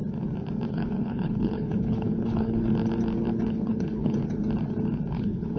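A 4WD's engine running steadily as it drives along a rough dirt track, heard from inside the cab, with a constant low drone and frequent small rattles from the vehicle.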